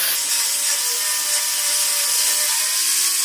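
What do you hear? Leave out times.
Electric angle grinder with a sanding disc running steadily while sanding a wooden stick: a motor whine over the hiss of abrasive on wood.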